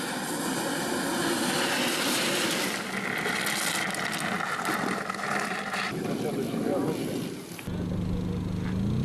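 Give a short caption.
Mountain bikes riding on dirt and grass tracks, with riders' voices and outdoor noise, in several segments separated by sudden cuts to silence.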